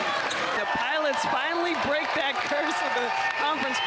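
A basketball dribbled on a hardwood court, its bounces heard as sharp knocks a few times, under a voice talking and arena crowd noise.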